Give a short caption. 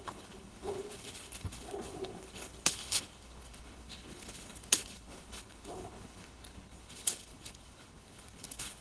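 Dried flower heads being picked and dropped into a plastic bag.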